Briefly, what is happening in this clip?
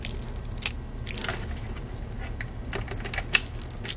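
Small side cutters snipping away the plastic at the stripped end of a shielded Cat6 cable: a scattered series of sharp clicks and snips, irregular and spaced out.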